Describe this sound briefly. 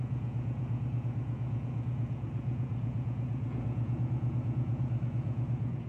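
1980 Pontiac Firebird Trans Am tribute car's engine idling with a loud, lumpy rumble.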